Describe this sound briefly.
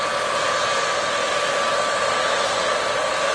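Small gas turbine of a large scale RC AgustaWestland AW139 helicopter model running spooled up, a steady whine over a rushing hiss, as the model lifts off and hovers.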